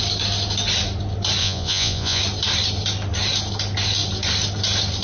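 Vegetable peeler scraping a potato in short, quick strokes, about two to three a second, over a steady low hum.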